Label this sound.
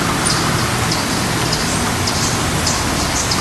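chirps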